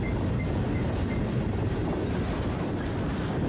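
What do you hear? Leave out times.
Freight cars of a mixed freight train rolling past close by: a steady rumble and clatter of steel wheels on the rails.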